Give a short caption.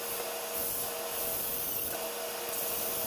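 Corded drill running a hole saw steadily through a wall panel, with a constant motor hum under the cutting noise.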